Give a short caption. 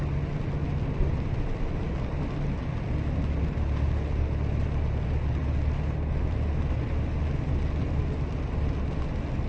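A bus driving along a wet road, heard from inside: a steady low engine drone over tyre and road noise.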